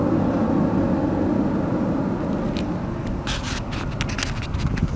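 Low road and tyre rumble of a Fiat 500e electric car rolling slowly, with no engine note, dying away over the first few seconds. After that come a series of irregular sharp clicks.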